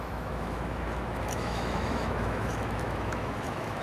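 Steady outdoor background noise of wind and water around a small boat, with a few faint clicks.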